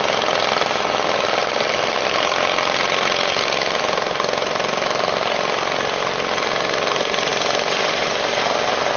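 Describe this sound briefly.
Heavy surf breaking continuously, mixed with the steady rattling drone of fishing boats' engines running offshore.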